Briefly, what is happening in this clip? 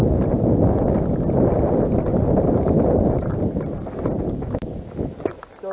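Wind buffeting a helmet-mounted camera's microphone and the rattle of a downhill mountain bike over a rocky trail, rising and falling with speed and with a few sharp knocks.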